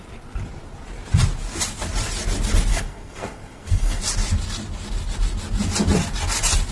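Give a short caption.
A cloth rubbed back and forth over a painted door, wiping it in strokes.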